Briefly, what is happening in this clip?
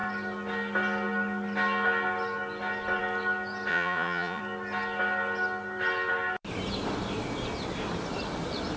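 Church bells ringing in a steady peal, with repeated strikes over long, overlapping ringing tones.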